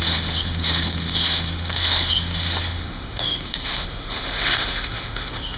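A few short high chirps from baby birds over rustling and handling noise, with two sharp clicks a little past halfway. A steady low hum runs underneath and cuts off about three seconds in.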